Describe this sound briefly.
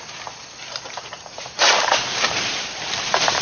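An oil palm harvesting sickle (egrek) on a long pole cutting into the palm crown.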